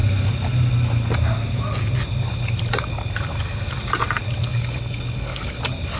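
Eating by hand at a table: chewing and mouth noises, with a few sharp clicks of a ceramic plate. The clicks come once about three seconds in and in a quick cluster a little after four seconds, as rice is tipped off a plate. They sit over a steady low hum and a steady high-pitched whine.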